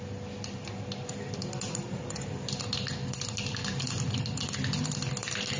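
Mustard seeds crackling and popping in hot oil in a small pan during a tempering. The pops are sparse at first and come thicker and louder from about halfway, the crackle that signals the seeds are done and the cumin can go in.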